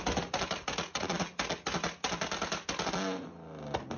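A modified car's exhaust popping and banging in a rapid, irregular string of loud, gunshot-like cracks, several a second, while the engine is held at revs. These are the exhaust pops that were mistaken for gunfire. About three seconds in, the bangs stop and the engine is heard falling back in pitch.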